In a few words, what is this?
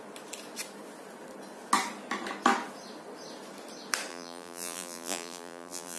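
scissors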